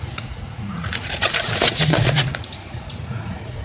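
A toy box's packaging being handled and turned close to the microphone, with a cluster of crinkles and clicks between about one and two and a half seconds in.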